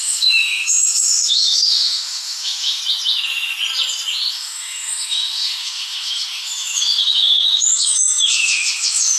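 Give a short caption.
Songbirds singing in bursts of rapid, high trills and chirps.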